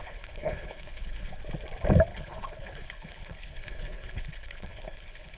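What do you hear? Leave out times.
Muffled underwater sound picked up through a submerged camera's waterproof housing.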